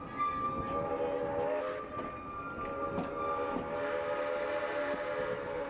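Steam locomotive's whistle sounding in long blasts for a grade crossing, with a short break between them, over the clicking of the coach wheels on the rail joints.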